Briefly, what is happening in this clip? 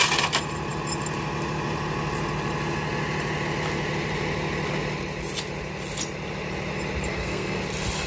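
Steel chain clinking and rattling at intervals as it is wrapped around a forklift's bent mast and fastened tight to keep the mast from dropping. Under it runs the steady low hum of the idling tow truck engine.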